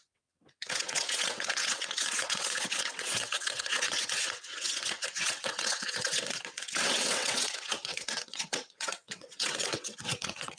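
Cellophane wrapper of a trading card cello pack being torn open and crinkled by hand: a dense crackling that starts about half a second in, with a louder tear a little past the middle.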